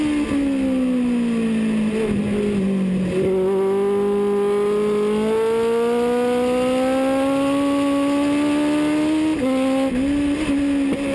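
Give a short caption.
Legends race car's Yamaha motorcycle-derived four-cylinder engine at racing speed, heard from inside the cockpit.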